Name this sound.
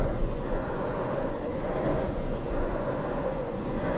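longboard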